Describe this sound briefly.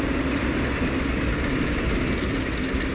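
Diesel-electric locomotive hauling a passenger train slowly into a station, a steady low rumble of engine and wheels on the rails.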